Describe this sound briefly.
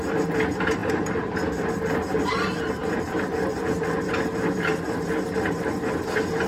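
Metal lathe running steadily with a constant mechanical hum as it turns a steel hydraulic-cylinder part.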